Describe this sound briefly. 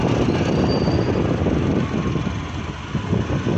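Running noise of a moving road vehicle, heard from on board.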